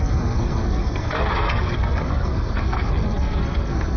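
Water splashing at a landing net held in the water: one longer splash about a second in, then a few short small splashes, over a steady low rumble of wind on the microphone.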